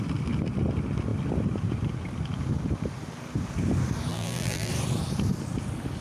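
Wind buffeting the microphone of a skater rolling along a road, a heavy gusting rumble. About halfway through, a brief rushing hiss rises and falls as a motorcycle passes close by.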